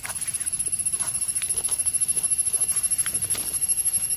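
A high-pitched insect trill with a rapid, even pulse of about eight beats a second starts about half a second in and keeps going. Under it are a few faint ticks and scrapes of a knife cleaning soil off a white Amanita mushroom.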